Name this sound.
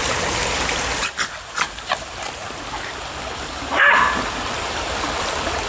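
dog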